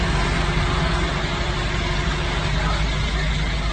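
Car engine idling, a steady low rumble heard from inside the car cabin.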